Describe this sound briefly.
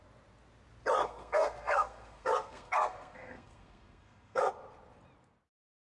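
Medium-sized dog barking repeatedly, in quick runs of two to four sharp barks with short pauses between.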